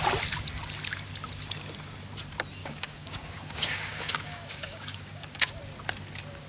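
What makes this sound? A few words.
water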